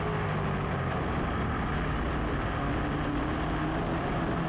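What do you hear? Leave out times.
Dirt modified race car's V8 engine at racing speed, heard on board.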